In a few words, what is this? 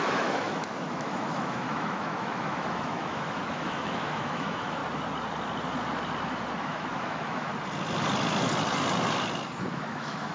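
traffic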